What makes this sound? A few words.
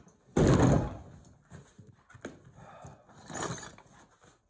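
tool bag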